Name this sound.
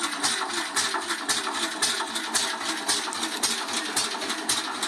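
tractor engine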